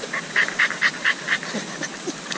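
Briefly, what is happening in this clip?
A dog panting fast and steadily. A few short high chirps sound now and then.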